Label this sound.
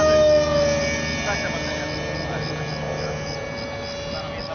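model airplane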